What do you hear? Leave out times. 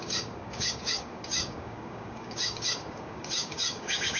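Steller's jays giving harsh, rasping calls in quick series of short notes, again and again.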